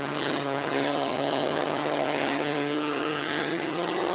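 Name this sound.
stock car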